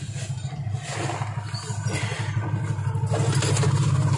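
A motor vehicle engine running, a low, steady, fast-pulsing throb that grows gradually louder. A few faint clicks come about three and a half seconds in.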